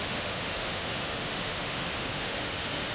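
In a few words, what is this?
ocean surf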